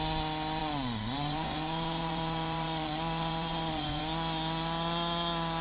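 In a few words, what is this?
chainsaw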